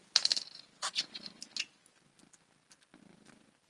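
Domestic cat purring softly, with a few faint clicks in the first two seconds.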